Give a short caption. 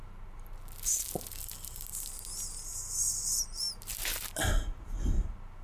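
Close-miked ASMR sounds from hands wearing long stiletto fake nails moving in front of the microphone.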